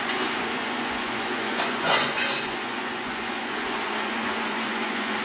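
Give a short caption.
Small electric blender running steadily with a constant motor whine, blitzing a wet chilli-and-lime marinade to a smooth paste.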